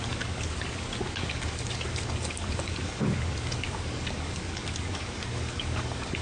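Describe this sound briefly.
Several cats eating moist raw food from paper plates: soft, wet chewing, lapping and smacking clicks, over a steady low hum.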